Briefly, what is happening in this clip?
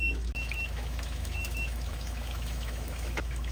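Breaded cutlets deep-frying in hot oil: a steady bubbling hiss over a constant low machine hum.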